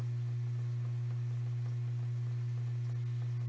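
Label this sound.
washing machine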